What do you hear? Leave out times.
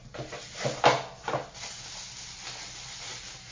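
Cardboard box handled and opened by hand: a series of scrapes and taps as the flaps are worked open.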